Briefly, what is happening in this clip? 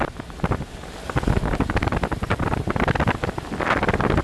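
A 4x4 driving over a rough, overgrown dirt track with the windows open: low rumble from the engine and tyres, wind buffeting the microphone, and frequent short knocks and rattles as the vehicle jolts over bumps.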